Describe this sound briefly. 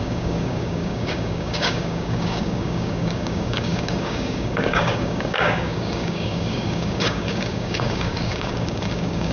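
Scattered small clicks and rustles of hands assembling a s'more, graham crackers and a roasting stick being handled.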